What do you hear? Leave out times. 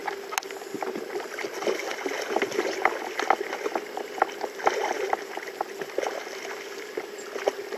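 Water splashing as a hooked catfish thrashes at the surface beside the boat while it is reeled in and netted.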